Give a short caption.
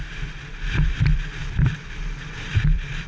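Helmet-mounted action camera banging against its loose mount, knocking hard in irregular clusters as the mountain bike jolts down a bumpy trail, over a steady rush of wind and tyres. The banging is the sign of a badly attached camera that needs padding.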